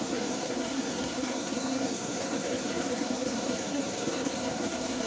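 FDB Maschinen Turner 250x550 bench lathe with its 750 W motor running steadily at 620 rpm, with a steady whine from its gearing, while the cutter on power longitudinal feed takes a turning pass along a metal bar.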